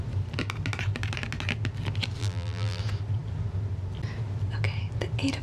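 Fingers handling and tapping a tarot card close to the microphone: a quick run of sharp clicks and taps, then a few more near the end, over a steady low hum.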